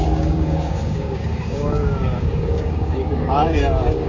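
Steady low hum of an idling car engine, with brief faint voices twice.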